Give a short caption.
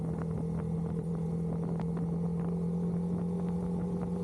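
Honda CBR 250R's single-cylinder engine running at steady road speed.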